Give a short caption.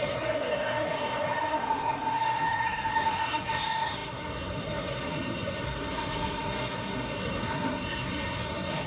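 Omnitech Selexx PAL CNC router machining a sheet: a steady whine of several held tones over a continuous rushing noise.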